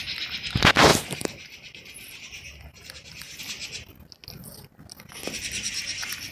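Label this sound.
cat chewing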